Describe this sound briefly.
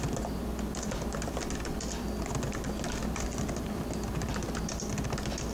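Typing on a computer keyboard.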